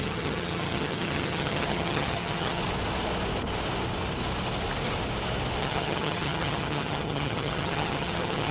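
Inside a moving vehicle with the window down: engine and road noise with wind rushing past the open window. A steady engine hum is clear for the first couple of seconds, then gives way to a denser road and wind rumble.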